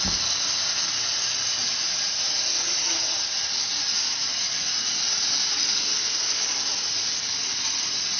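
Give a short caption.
Toy forklift's small electric motor and gears whirring steadily as it drives along, a thin even hiss-like whir.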